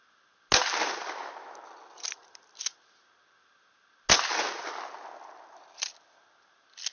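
Two shots from a Remington 870 12-gauge pump shotgun firing 00 buckshot, about three and a half seconds apart, each trailing off in a long echo. Between and after the shots come two pairs of short sharp clacks, typical of the pump action being racked.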